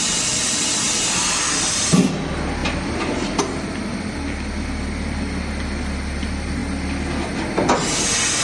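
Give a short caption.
Fadal 4020 vertical machining center working through its cycle.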